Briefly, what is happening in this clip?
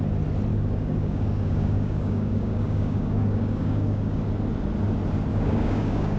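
Outboard motor of a Highfield Sport 390 inflatable boat running steadily under way, with water rushing along the hull. The motor has just had its first service, and the owner finds everything good.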